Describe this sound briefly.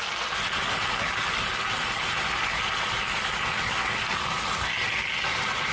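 Pork jowl slices sizzling steadily on a hot griddle pan.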